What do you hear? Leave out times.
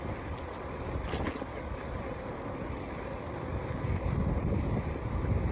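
Wind buffeting the microphone of a camera riding along on a moving bicycle.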